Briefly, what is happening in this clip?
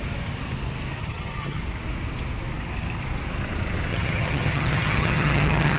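Traffic on a wet street: two vehicles pass, each a swell of tyre hiss that rises and fades.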